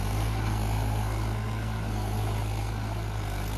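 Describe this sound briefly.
Swaraj 843 tractor's diesel engine running steadily.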